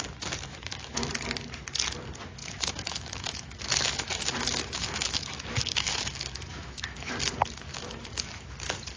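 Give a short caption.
Thin clear plastic poly bag crinkling and rustling in irregular bursts as fingers work it open to free a small plastic spear accessory.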